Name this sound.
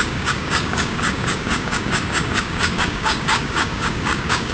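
pastel pencil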